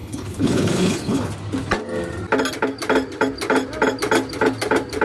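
Rapid, even mechanical clicking, about five a second, setting in about two seconds in after some irregular clatter.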